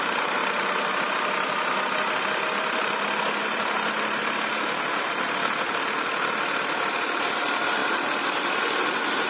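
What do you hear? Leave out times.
A tractor-driven straw reaper at work, its cutting and threshing mechanism running together with the New Holland 5500 turbo tractor's engine under load: a steady, dense mechanical noise that does not change.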